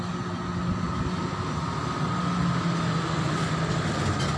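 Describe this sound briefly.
A vehicle passing nearby.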